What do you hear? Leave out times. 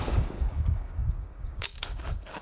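Sharp cracks and clicks of a .22 LR rimfire rifle being fired and handled from a wooden barricade.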